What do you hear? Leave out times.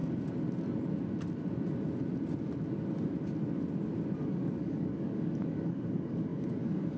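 Steady cabin noise of a Boeing 737-800 climbing after takeoff: its CFM56-7B turbofans at climb power and the rush of air past the fuselage, heard from a seat over the wing. A faint steady tone runs through it.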